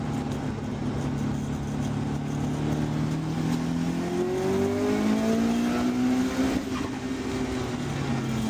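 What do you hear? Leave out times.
A car's engine heard on board while it is driven hard around a race circuit. Its pitch climbs and drops repeatedly as it accelerates, shifts gear and slows for corners, over steady wind and road noise.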